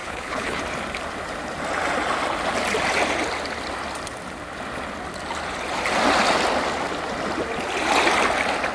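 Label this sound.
waves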